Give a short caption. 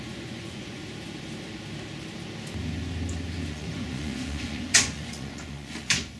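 A door opened by its knob.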